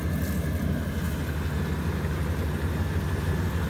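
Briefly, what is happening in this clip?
Rice combine harvester's engine running with a steady low drone.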